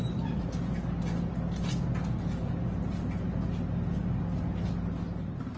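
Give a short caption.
NJ Transit MultiLevel commuter train standing at the platform, giving off a steady low hum.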